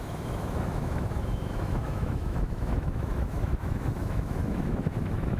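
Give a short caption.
Wind buffeting the microphone of a moving motorcycle, a dense low rumble with the bike's engine and road noise mixed in.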